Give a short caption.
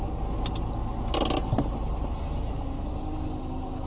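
Road and engine noise of a car heard from inside the cabin through a dashcam microphone.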